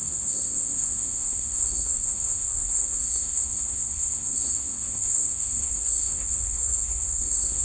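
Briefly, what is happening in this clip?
A steady, high-pitched chorus of insects.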